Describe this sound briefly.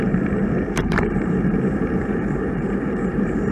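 Steady wind and road noise on a bicycle-mounted camera while riding, with a few sharp clicks.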